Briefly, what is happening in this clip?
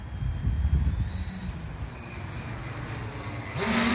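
Quadcopter with Sunnysky 800kv motors and 11x4.5 carbon props humming in flight, heard faintly under gusty wind rumble on the microphone.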